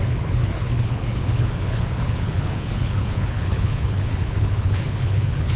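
Steady low rumble with a faint hiss, and a couple of faint clicks near the end.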